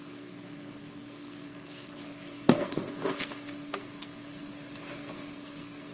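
Paperback books being handled in a cardboard box: a short cluster of taps and rustles a little under three seconds in, and a faint tick about a second later, over a faint steady hum.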